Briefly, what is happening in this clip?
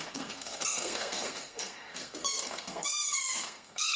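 Great Swiss Mountain Dog playing with a ball on a tile floor.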